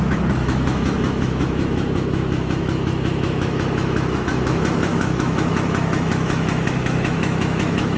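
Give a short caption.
1967 Ski-Doo Olympique 250 snowmobile's two-stroke engine idling steadily while warming up.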